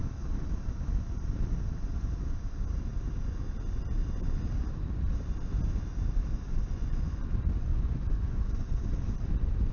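Wind buffeting the microphone with road noise, from a motorcycle riding at city-street speed. It is an electric conversion, so there is no engine note.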